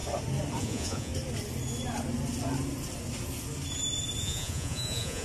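Shop background ambience: a steady low hum with faint voices in the distance.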